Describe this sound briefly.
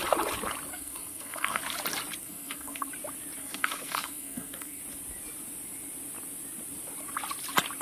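Hands sloshing and splashing in shallow stream water around a rock, with the stream trickling steadily.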